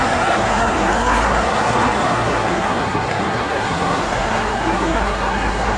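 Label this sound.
traffic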